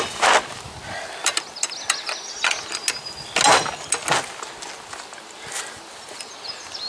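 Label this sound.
ratchet wrench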